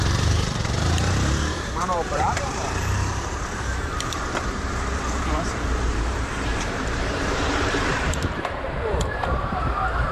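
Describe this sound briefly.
City street traffic heard from a bicycle riding among cars: steady engine and road noise, with voices now and then.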